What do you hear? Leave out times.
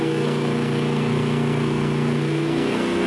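AMC 401 V8 engine making a power pull under load on an engine dynamometer. Its pitch climbs steadily as it sweeps from about 1,650 rpm to about 6,350 rpm.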